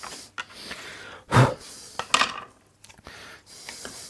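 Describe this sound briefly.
Hand sanding with 180-grit abrasive paper on a cork sanding block: a few short rasping strokes taking the corner edge off a thin wooden panel, chamfering its leading edge so it will slide into a groove.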